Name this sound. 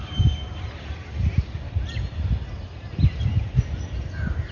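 birds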